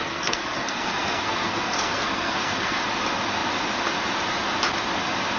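Ground beef frying in two pans on a stovetop, a steady sizzle, with a few light clicks of a spatula against the pan as it is stirred.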